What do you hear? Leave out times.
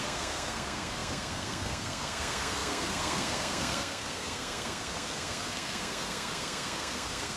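Steady rushing of water falling down the 60-metre Miyunu Ella waterfall.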